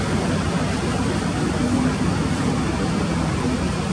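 Steady background noise at an outdoor baseball field: an even rush, heaviest in the low range, with faint indistinct voices and no distinct hit or call.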